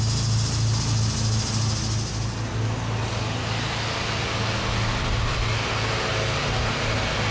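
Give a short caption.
Distant lawn mowers running: a steady low engine drone with a slight pulse.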